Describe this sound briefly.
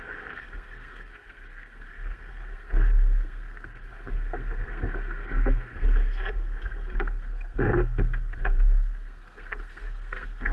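Surf rushing and splashing around a sea kayak's hull, heard close up from a camera on its deck.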